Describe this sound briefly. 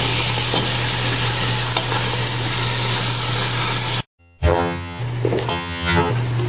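Chicken pieces sizzling in hot oil in a wok while a spatula stirs and turns them, with scattered clicks and scrapes of the spatula against the pan.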